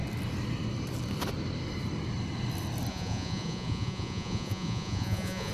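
A steady, low engine drone whose tone slowly sweeps up and down, with a single sharp click about one and a half seconds in.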